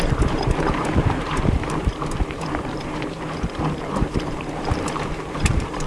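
Mountain bike being ridden on dirt singletrack: tyres rolling over dirt and roots, with frequent small clicks and knocks from the bike and trail. Wind buffets the camera microphone throughout.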